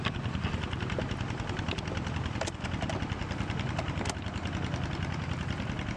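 A small engine running steadily, a low even hum, with a few sharp clicks and knocks from the plastic bottle trap being handled.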